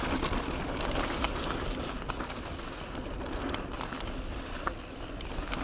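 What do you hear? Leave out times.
Mountain bike descending a dry dirt trail: steady wind rushing over the camera microphone and tyres rolling on loose dirt and gravel, with scattered clicks and rattles from the bike over bumps.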